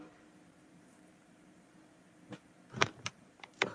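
A near-quiet stretch with a faint hum, then a handful of short clicks in the last second and a half.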